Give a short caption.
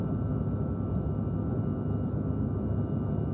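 Bombardier CRJ900's rear-mounted turbofan engines at takeoff power, heard from inside the cabin during the takeoff roll and lift-off. A loud, steady rush with a thin, steady whine over it.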